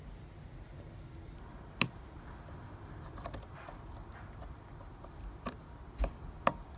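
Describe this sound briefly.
Metal parts of a Stanley Yankee ratchet screwdriver clicking and tapping against each other and the wooden bench as it is taken apart, with a flat screwdriver blade working in the slot of the chrome sleeve. Scattered sharp clicks.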